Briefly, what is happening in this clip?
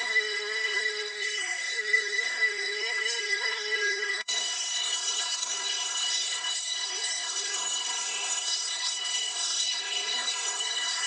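Powermatic 15S thickness planer running as pine boards feed through its cutterhead: a loud, steady machine whine.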